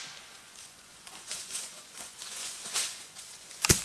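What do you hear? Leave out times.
Three short bird chirps.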